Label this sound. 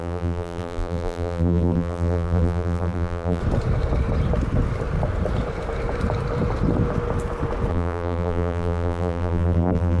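wind noise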